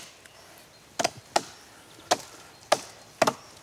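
Medieval-style wood axes chopping into a standing tree trunk to fell it: about six sharp, uneven strokes of the blade biting into the wood.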